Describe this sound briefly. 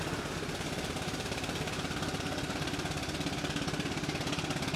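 Steam omnibus running steadily along the road as it passes.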